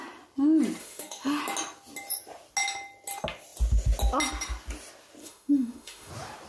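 Eating utensils clinking and scraping against a bowl as spicy instant noodles are eaten, in many short irregular clinks. A low rumbling thud comes about three and a half seconds in.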